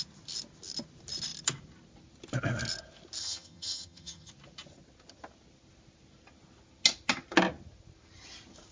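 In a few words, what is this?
ratchet wrench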